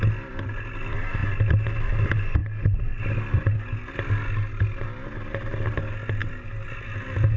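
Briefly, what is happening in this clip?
Yamaha DT175's single-cylinder two-stroke engine running while riding, its pitch rising and falling again and again with throttle and gear changes.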